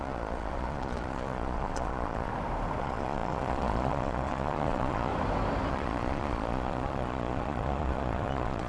Berlin: Vermessungspunkt Maybachufer / Bürknerstraße - Klangvermessung Kreuzkölln ::: 12.04.2011 ::: 16:57
Berlin, Germany, 12 April 2011